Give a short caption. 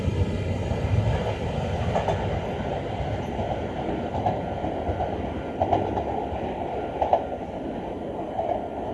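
Meitetsu electric train accelerating away from the platform, its traction motors whining steadily higher in pitch. After a cut, a quieter train runs over the rails with scattered clicks of wheels on rail joints.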